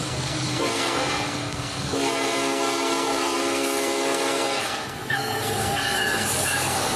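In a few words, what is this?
train horn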